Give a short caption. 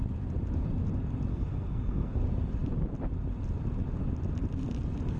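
Wind buffeting the microphone of a bicycle-mounted camera while riding, with tyre and frame rumble from the road.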